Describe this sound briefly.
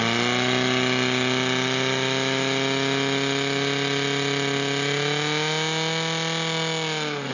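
Portable fire pump's engine running hard under load, pumping water out through two hose lines.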